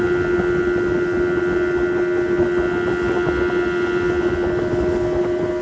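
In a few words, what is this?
outboard motor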